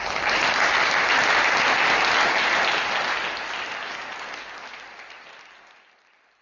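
Audience applauding at the end of a talk, starting at once, strongest in the first few seconds and then dying away to silence.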